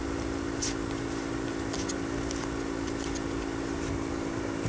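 A steady mechanical hum from a machine running in the room, with a few faint clicks of trading cards being flicked through a stack in the hand.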